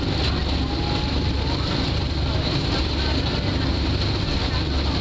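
Steady low drone of a harbour ferry's engine while the boat is underway, with some wind on the microphone.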